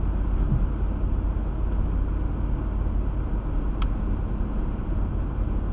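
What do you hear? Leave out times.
Car driving at highway speed, heard from inside the cabin: steady road noise with a strong low rumble.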